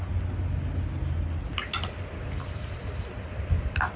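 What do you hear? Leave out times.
Small birds chirping in quick high twittering runs, with several sharp clicks or knocks scattered through.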